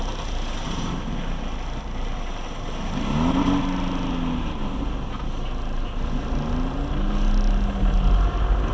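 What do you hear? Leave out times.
Car cabin driving noise picked up by a dashcam: a steady low engine and road rumble.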